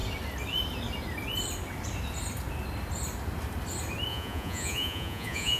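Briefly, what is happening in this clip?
Wild birds singing and chirping.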